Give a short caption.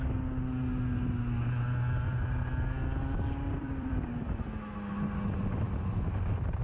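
IAME X30 125cc single-cylinder two-stroke kart engine at racing speed, heard from the driver's seat. It climbs in pitch on the straights and drops away each time the driver lifts off for a corner, several times over.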